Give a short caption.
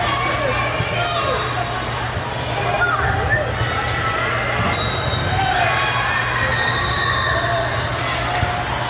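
Busy indoor volleyball hall: many overlapping voices from players and spectators on several courts, mixed with the smacks of volleyballs being hit and bouncing, all echoing in the large hall over a steady low hum.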